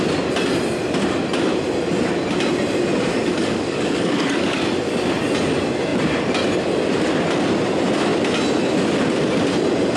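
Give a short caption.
CSX intermodal freight train's double-stack well cars and trailer flatcars rolling past with a loud, steady rumble, the steel wheels clicking over the rail joints.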